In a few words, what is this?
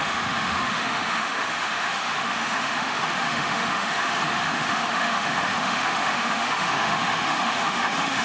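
bulldozer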